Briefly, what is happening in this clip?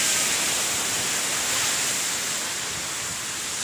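Sea surf breaking and washing up a sandy beach.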